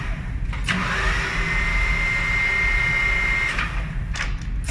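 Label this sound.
milling machine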